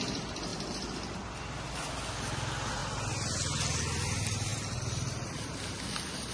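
A road vehicle going past, its engine hum swelling to its loudest about three and a half to four and a half seconds in and then easing off.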